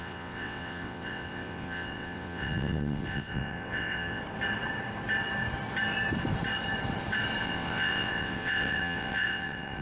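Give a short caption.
Bilevel commuter train pulling into a station and running past.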